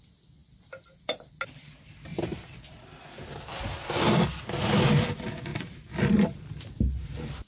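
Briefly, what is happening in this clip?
Scraping and rubbing of cooking utensils and wooden boards, with knocks, in irregular bursts.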